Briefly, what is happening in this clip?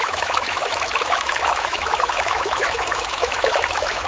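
Small mountain stream running over rocks: a steady, even rush of flowing and splashing water, bright rather than deep, with no change throughout.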